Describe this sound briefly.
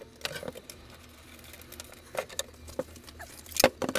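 Irregular clicks, knocks and rattles of a Sharp boombox's plastic cabinet being handled and its halves fitted back together.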